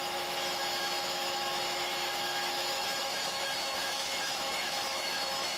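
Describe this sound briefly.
CNC router's electric spindle spinning up to speed and running with a steady high whine.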